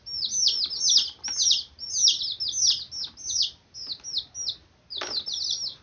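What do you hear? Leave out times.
Domestic chicks peeping.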